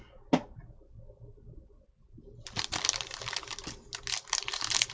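Foil wrapper of a trading-card pack crinkling as it is handled and opened: one sharp click about half a second in, then a dense, crackling rustle from about halfway through.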